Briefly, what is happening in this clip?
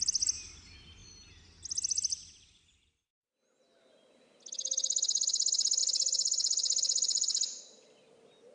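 Chipping sparrow singing: a few sharp high chips spaced further and further apart.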